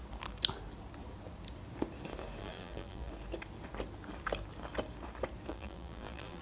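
A person eating close to the microphone, biting and chewing boiled broccoli: soft wet mouth clicks and small crunches scattered throughout, with one sharper bite a little under half a second in.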